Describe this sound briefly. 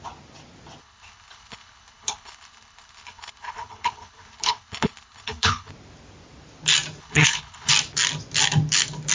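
Small steel lathe parts being fitted: faint metallic ticks of nuts turning on the cross-slide lead screw, a few light clanks.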